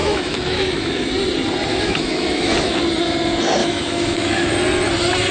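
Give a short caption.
DJI quadcopter drone's propellers buzzing in flight, a steady hum whose pitch wavers slightly as it manoeuvres, over low wind rumble on the microphone.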